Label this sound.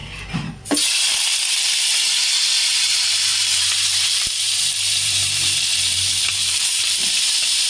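frying food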